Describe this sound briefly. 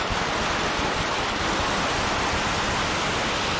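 A long string of firecrackers going off without a break, the bangs so rapid that they merge into a dense, steady crackle.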